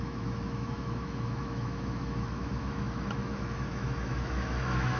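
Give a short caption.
Steady mechanical hum with a constant mid-pitched tone over a low rumble, as of machinery running.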